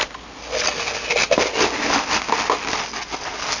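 Light handling noises from a plastic OxiClean tub in a bin of powdered homemade laundry detergent: faint scraping and rustling with a few soft clicks and knocks, one near the start, one about one and a half seconds in and one near the three-second mark.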